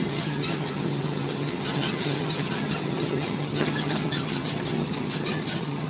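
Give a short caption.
Isuzu NPR 4WD truck's diesel engine running at low, slowly drifting revs while driving, with frequent small clicks and rattles from the truck bumping along.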